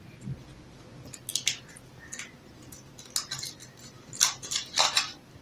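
Foil wrapper of a Kinder Surprise chocolate egg crinkling in short, scattered rustles as it is peeled off by hand.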